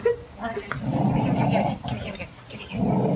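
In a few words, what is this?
dog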